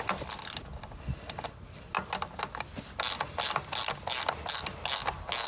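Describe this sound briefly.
Hand ratchet wrench clicking as it tightens a fitting on a John Deere 4840's diesel fuel lift pump while the primer pump is refitted.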